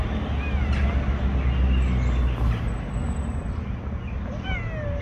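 Male cats giving a few low, drawn-out threat yowls that waver and slide down in pitch, the clearest one near the end: the warning calls of two tomcats squaring up to fight. A steady low rumble sits underneath.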